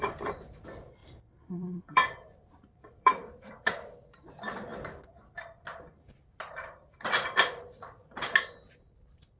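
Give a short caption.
Steel hardware clinking and knocking as a bolt, washers and nut are fitted to a steel folding hitch cargo rack and tightened with hand tools: irregular metal clicks and clanks with short scraping stretches.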